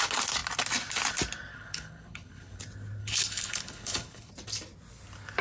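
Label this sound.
card pack wrapper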